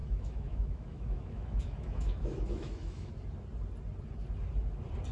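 Strong wind blowing in gusts: a loud, low rumble that swells and eases, with a few faint clicks.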